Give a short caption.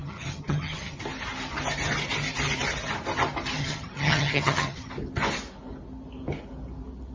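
Hands kneading a ball of stiff yeast dough in a large bowl: soft rubbing and scraping of dough and flour against the bowl, with a few dull thumps.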